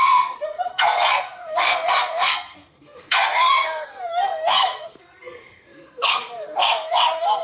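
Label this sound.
dog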